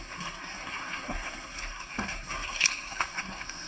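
Water rushing and splashing along the hull of an International 505 racing dinghy sailing fast, with a low rumble and scattered sharp ticks through it.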